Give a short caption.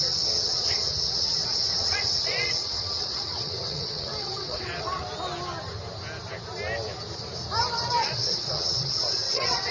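Three black-powder gunshots.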